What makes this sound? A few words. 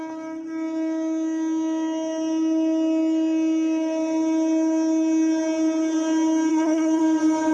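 train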